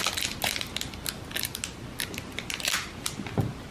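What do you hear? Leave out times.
Wrapper of a basketball trading-card pack crinkling and crackling as it is slowly peeled open by hand.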